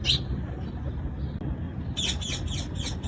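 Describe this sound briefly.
A clear plastic henna cone crinkles and crackles as it is rolled, pressed along its seam and twisted tight at the tip. The sound is a string of short, sharp crackles.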